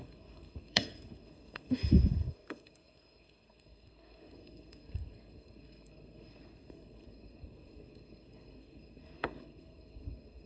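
Metal ladle stirring and prodding chicken pieces in a pot of simmering soup, with a few scattered clinks and knocks against the pot and one louder low thump about two seconds in, over a faint steady background.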